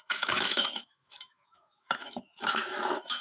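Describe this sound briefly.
Metal spoon scraping and clinking against the inside of a metal pot, working at food burnt onto the bottom, in four separate strokes.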